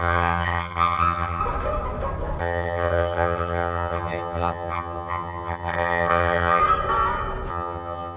bella centre copenhagen
arrest, filistine, COP15